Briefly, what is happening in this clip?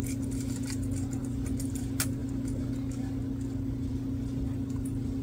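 A few faint clicks and ticks of a small screwdriver and plastic parts as a truck is screwed onto the underside of a model train car, over a steady low hum.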